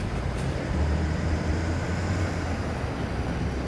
Field recording from the 6th floor garden of a financial district building.